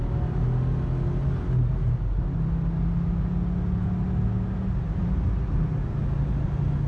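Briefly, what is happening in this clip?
Ford 351 Cleveland V8 of a Falcon GTHO Phase III replica running under way, heard loud from inside the cabin. The engine note holds.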